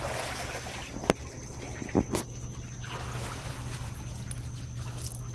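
A towel rubbing a small wet poodle dry, in bursts of rustling, with two sharp knocks about a second and two seconds in. A steady low hum from the running hot tub pump lies underneath.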